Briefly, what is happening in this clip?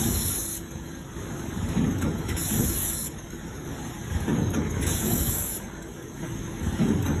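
BAOPACK VT52A vertical form-fill-seal powder packing machine running through its bagging cycle.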